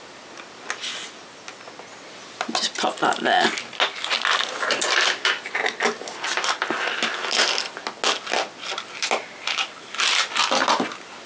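Handling of paper craft pieces: quiet at first with a single click about half a second in, then a run of irregular paper rustles, taps and clicks as cardstock boxes are handled.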